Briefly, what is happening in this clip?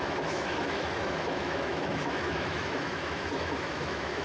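Passenger coach running at speed, heard from inside: a steady rumble of wheels on the rails, with scattered light clicks.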